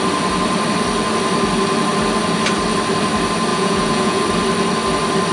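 Furnace draft inducer motor, freshly replaced, running with a steady hum. A single short click sounds near the middle.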